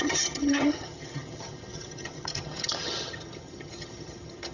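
Steel banding strap clicking and scraping against its metal clip and the bracket as it is threaded back through and handled around a post: a cluster of sharp metallic clicks in the first second, another about three seconds in and one near the end.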